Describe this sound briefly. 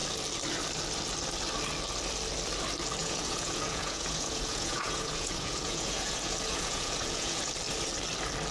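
Pan of collard greens (gomen) and beef simmering and sizzling steadily in its cooking liquid, with a few small pops, as the added water cooks down.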